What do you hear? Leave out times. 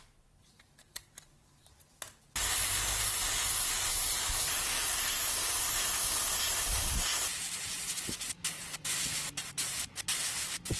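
Airbrush spraying paint onto a small model part.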